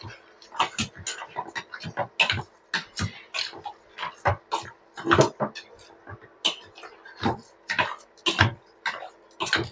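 Raw pork chunks being mixed by hand with seasonings in a stainless steel pot: irregular squishing and knocking, two or three sounds a second.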